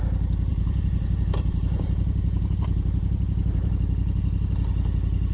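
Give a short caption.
Yamaha Ténéré 700's parallel-twin engine idling steadily.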